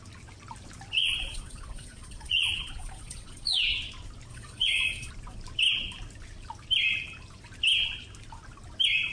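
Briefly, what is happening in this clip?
Brazilian tanager (tiê-sangue, Ramphocelus bresilius) calling.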